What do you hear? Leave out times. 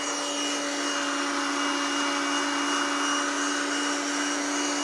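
Electric meat grinder running steadily while mincing boiled chicken liver, its motor giving a loud, even hum.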